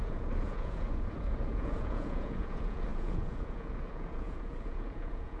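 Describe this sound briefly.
Rumbling wind and road noise from a moving bicycle, steady throughout.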